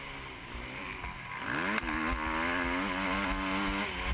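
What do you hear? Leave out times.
KTM SX350F's single-cylinder four-stroke engine heard onboard while racing on a dirt track, the revs repeatedly climbing and dropping back as the rider accelerates, shifts and rolls off for corners, over a constant rough rumble.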